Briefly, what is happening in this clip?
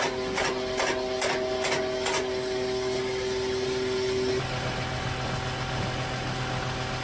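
Car transporter's hydraulics running with a steady hum.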